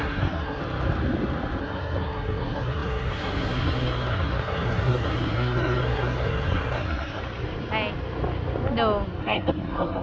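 Steady road and wind noise from a moving vehicle, with a low engine hum underneath. A voice breaks in briefly about 7.5 seconds in and again near the end.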